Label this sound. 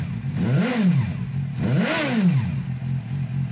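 motorcycle engine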